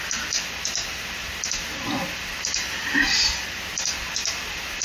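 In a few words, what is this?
computer mouse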